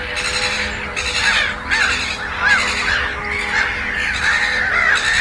Moorlinse, Buch, Berlin - Easter morning ambience /w water birds
Lots of water birds at the Moorlinse pond, esp. Black-headed gulls (Lachmöwen, Chroicocephalus ridibundus). Easter church bells
(Tascam DR-100MKIII, DPA 4060)
Berlin, Germany, 17 April 2022, 10:00